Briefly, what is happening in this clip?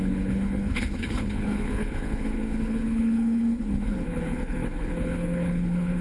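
Renault Clio 16S rally car's 16-valve four-cylinder engine at hard throttle, heard from inside the cabin, pulling through the gears.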